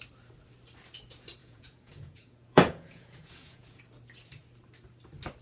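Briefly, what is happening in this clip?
Scattered handling noises of people moving about a room: soft knocks, clinks and rustling.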